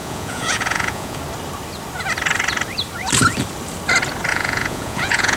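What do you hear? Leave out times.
A flock of wild turkeys calling.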